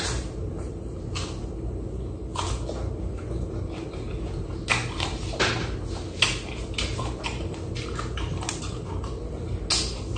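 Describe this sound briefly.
Close-up eating sounds: a person chewing fruit, with irregular sharp mouth clicks and smacks, over a steady low hum.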